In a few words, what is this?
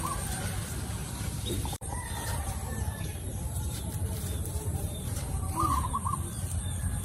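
chicken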